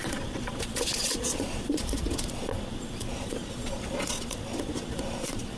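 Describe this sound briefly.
Small plastic Lego bricks clicking and tapping as loose pieces are picked through on a wooden tabletop and fitted onto a model. There are a few sharp clicks scattered through.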